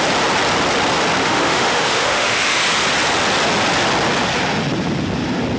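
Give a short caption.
Jet engines running at high power on an aircraft carrier's flight deck during catapult launches of F/A-18 Super Hornets: a steady rushing noise with wind buffeting the microphone.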